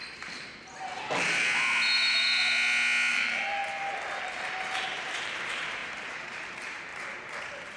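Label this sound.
scoreboard buzzer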